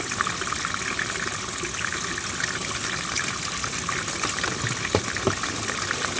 Aglonas basilica, Latvia, the Holy Spring
One of the oldest and most popular springs in Latgale region. People come here to fill yje bottles with fresh "holy" water
Latgale, Latvija, 30 July 2020, 16:30